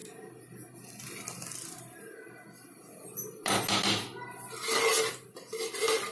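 A metal spoon knocks sharply against a clay pot several times about three and a half seconds in, then scrapes and stirs through cooked rice, with a few lighter clinks near the end.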